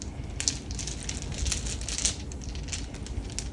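Dice clicking and rattling against one another inside a cloth dice bag as a hand rummages through them, a steady run of small clicks with a few louder clacks.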